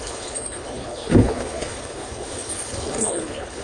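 A single low thump about one and a half seconds in, with a dove cooing near the end and small birds chirping in the background.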